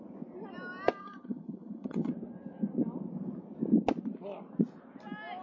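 Short, high-pitched shouts from young softball players, with a few sharp cracks and pops scattered between them, the loudest about three and a half seconds in.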